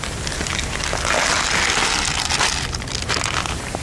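Plastic bag of dry cat food crinkling and rustling in the hand, with a denser burst of rustling lasting about a second and a half, starting about a second in, and scattered small clicks.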